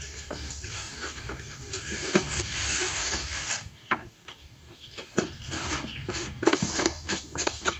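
Soft rustling and crinkling of a thin plastic bag being pulled off a plastic bottle, then a scatter of small sharp plastic clicks and taps as the bottle's screw cap is pressed and turned.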